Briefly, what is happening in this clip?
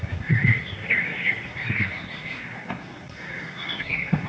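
Birds calling in the background: many short repeated calls and chirps throughout, with occasional low dull thumps.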